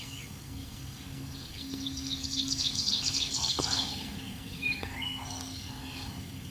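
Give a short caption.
Wild turkey gobbler gobbling close by.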